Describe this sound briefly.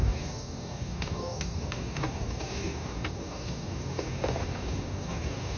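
Steady insect chirping in the background, with a low rumble underneath and a few faint, scattered clicks.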